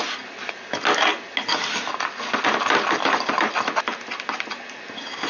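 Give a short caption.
Plastic measuring spoon tapping and scraping against a ceramic bowl as flour is stirred into beaten egg for batter.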